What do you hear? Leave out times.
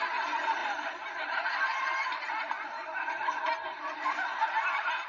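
Recorded audience laughter, many voices laughing together at once, played through a laptop speaker with no bass.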